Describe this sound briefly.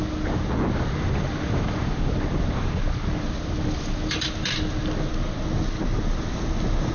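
Wind buffeting the action camera's microphone while riding a bicycle, over a low rumble of tyres on pavement, with a faint steady hum underneath.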